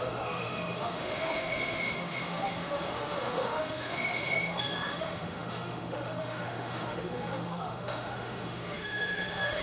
Cachoeira - BA, 44300-000, Brasil - Mercado Municipal - Municipal Market
Máquina cortando pé de boi.
Machine cutting ox foot.
27 January 2018, 07:15